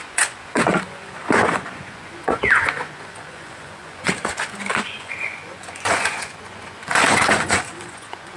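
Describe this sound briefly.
Footsteps on wooden planks and a slatted bamboo floor: irregular knocks, cracks and creaks.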